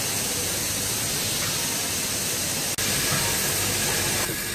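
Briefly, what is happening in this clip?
Machinery noise of a coffee-bean packing line running: a steady low hum under a loud, dense hiss.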